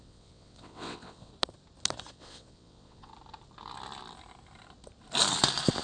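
Small plastic toy on a bike being rolled and pushed across a wooden floor: scattered clicks and scraping, with a louder rough scrape about five seconds in.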